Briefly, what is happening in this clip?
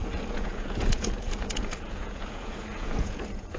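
Mountain bike riding over slickrock and sand: steady wind noise on the microphone and tyre rumble.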